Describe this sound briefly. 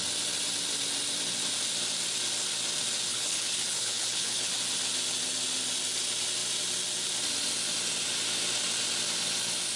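Belt grinder running steadily with a knife's handle scales pressed against the moving abrasive belt, making a continuous sanding hiss over a low motor hum.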